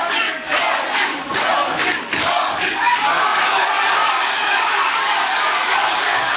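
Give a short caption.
Boxing crowd shouting and cheering loudly.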